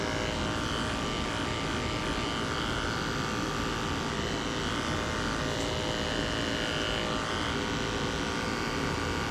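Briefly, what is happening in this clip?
Andis Super 2-speed electric dog clipper fitted with a #15 blade, running steadily as it shaves the hair off a poodle's feet.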